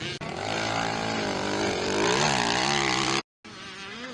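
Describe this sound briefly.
Small two-stroke youth motocross bikes revving hard and rising and falling in pitch as they accelerate and shift through the corners, one bike passing after another.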